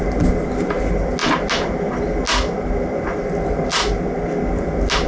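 About six short, sharp clicks at uneven intervals, the loudest two about two and three and a half seconds in, over a steady low hum.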